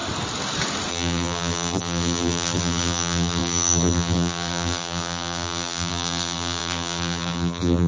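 A motor vehicle engine running nearby amid street noise, with irregular low rumbling.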